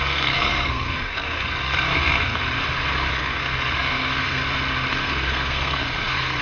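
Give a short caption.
Sport ATV (quad) engine running steadily while riding a rough dirt trail, with wind noise on the mounted camera's microphone.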